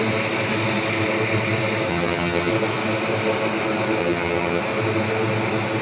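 Steady whir of a fan-driven bench unit with a low electrical hum underneath, running evenly without change.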